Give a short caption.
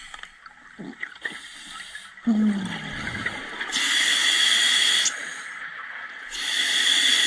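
Scuba diver breathing through a regulator.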